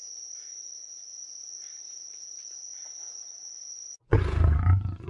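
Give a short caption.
A run of different animal calls.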